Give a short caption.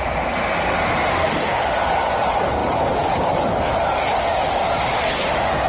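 High-speed trains passing at speed: a loud, continuous rush of wheels on rail and air.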